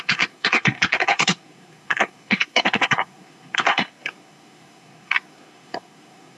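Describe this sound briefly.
Computer keyboard typing: quick runs of keystrokes in several bursts.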